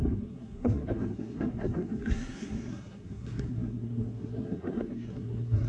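Light clicks and knocks of a Honda Magna 750 carburetor bank being pushed and seated together by hand, with a sharp knock about half a second in, over a steady low hum and rumble.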